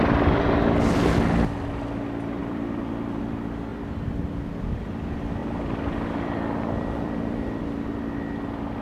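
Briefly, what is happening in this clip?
Bell 412EP police helicopter flying, a steady rotor-and-turbine drone carrying several steady low tones.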